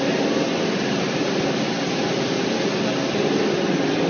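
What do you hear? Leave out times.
BRS 320 automatic carpet washing machine running, its four horizontal brushes scrubbing wet, foamy carpets: a steady mechanical drone mixed with wet scrubbing noise.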